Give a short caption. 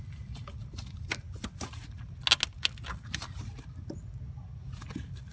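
Adjustable wrench clinking and scraping against a turbo oil line banjo bolt and the metal around it while it is fitted and worked in a tight engine bay. The clicks come at irregular moments.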